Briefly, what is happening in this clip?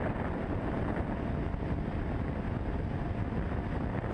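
Cagiva W16's single-cylinder four-stroke engine running at steady road speed, under heavy wind rush on the microphone.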